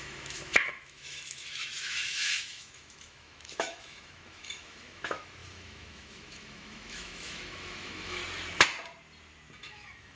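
Spoked motorcycle wheel rim knocked against a wooden block to work out dents: four sharp knocks, each with a brief metallic ring, the loudest about half a second in and near the end.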